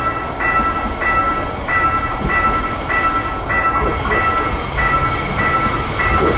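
Level-crossing warning bell ringing in an even repeating pattern, a bit more than one and a half rings a second, as an electric commuter train approaches. About halfway through a loud high hiss comes in, and the train's rumble builds near the end as it nears the crossing.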